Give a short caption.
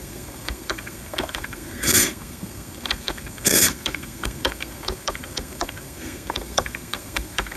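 Typing on a Logitech K480 Bluetooth keyboard: quiet, irregular key clicks at a practice pace.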